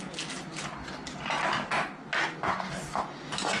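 Small boxed packaging being handled on a desktop: a string of light clicks, taps and rustles, with a few sharper clicks past the middle.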